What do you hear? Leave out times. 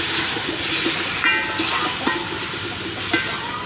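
Coconut milk sizzling and steaming as it hits a hot pot of fried long beans and onion, stirred with a wooden spoon; the hiss slowly dies down.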